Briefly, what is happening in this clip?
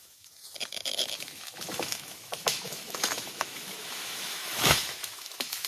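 Battery chainsaw starting up and cutting through the trunk of a small dead tree: an electric motor whine that wavers a little in pitch as the chain loads in the cut.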